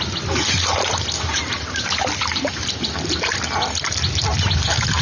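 Water trickling and dripping from a wet cast net as it is lifted and handled at the water's edge, with irregular small splashes and patters.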